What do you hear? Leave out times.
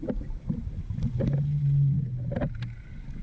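Muffled rush and rumble of water around a submerged action camera as a spearfisher swims and dives, with scattered knocks and clicks.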